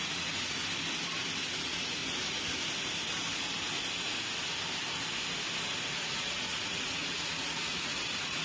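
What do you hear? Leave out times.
Steady hissing machine noise from a running CNC lathe with an automatic bar feeder, with faint motor hum underneath.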